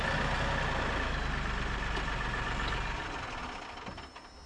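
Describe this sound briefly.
Kioti compact tractor's diesel engine running loudly under way.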